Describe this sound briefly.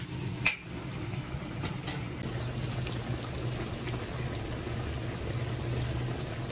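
Onions and meat frying in hot oil in a large plov pot: a steady sizzle over a low hum.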